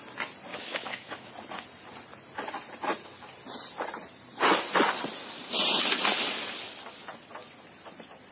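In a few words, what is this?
pole sickle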